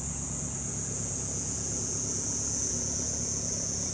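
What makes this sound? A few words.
engine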